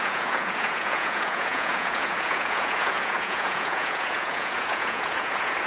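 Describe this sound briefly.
Audience applauding steadily: a long, sustained ovation from many people clapping.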